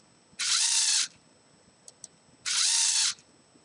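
Two LEGO Mindstorms EV3 motors run in sync for one rotation, twice, under encoder control. Each run is a short geared-motor whine of under a second whose pitch rises as the motors start and falls as they stop.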